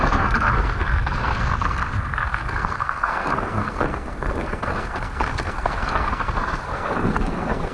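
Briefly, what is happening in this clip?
Wind rushing over the microphone while an electric mountain bike rolls along a dirt trail covered in dry leaves, with tyre crunch and frequent clicks and rattles from the bike.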